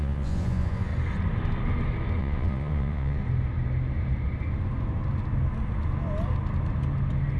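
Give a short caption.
BMW 530d's straight-six turbodiesel heard from inside the cabin while driven hard, a steady low drone with road and tyre noise, its pitch climbing and falling with the revs.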